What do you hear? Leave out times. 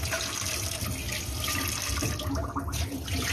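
Kitchen tap running, the water splashing onto a nonstick frying pan in a stainless steel sink as the pan is rinsed.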